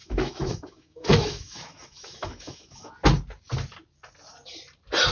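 A boy's feet and body knocking and thumping against a wooden bunk bed as he climbs onto it: about seven separate knocks, the loudest a little way in, midway and near the end.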